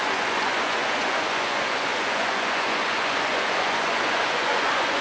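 Steady, even rushing hiss of heavy rain, with no change in level.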